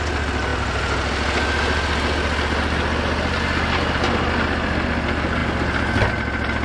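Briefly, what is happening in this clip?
Wood-Mizer LT40 bandsaw mill running, its band blade cutting along a white pine cant with the engine under steady load and a hiss of sawing.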